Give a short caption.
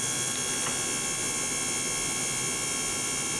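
Steady electrical hum from an ultrasonic test setup in a water tank.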